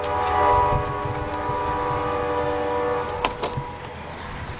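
Train horn sounding one long steady chord of several notes for about three seconds, over a low rumble.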